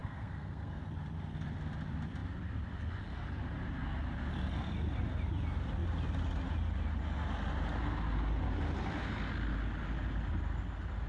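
A motor vehicle's engine rumbling low and steady, swelling louder about two-thirds of the way in and then fading, as if driving past.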